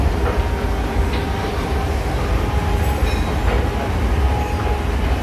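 Long escalator running under the rider: a steady low rumble with a faint whine over it.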